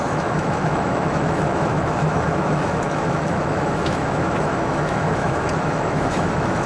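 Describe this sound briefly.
Steady road and engine noise heard inside a moving car's cabin: tyre rumble and engine hum as it drives along a two-lane highway.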